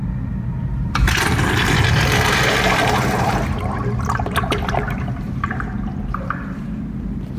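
Flushometer valve flushing a Kohler wall-hung urinal: a sudden rush of water about a second in that lasts about two and a half seconds, then dies down into short gurgles as the bowl drains.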